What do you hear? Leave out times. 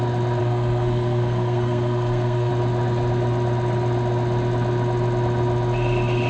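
Small benchtop metal lathe running steadily with a low hum, spinning a pool cue.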